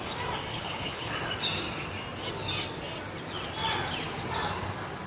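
Birds chirping: short, high chirps scattered here and there over steady outdoor background noise.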